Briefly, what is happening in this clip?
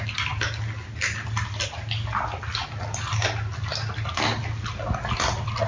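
A Doberman chewing and licking up scraps of raw tilapia from a tile floor: a run of irregular short wet clicks and smacks.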